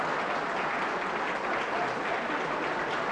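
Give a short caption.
Audience applauding.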